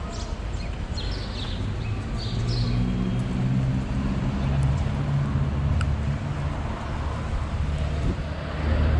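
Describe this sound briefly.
Outdoor street ambience.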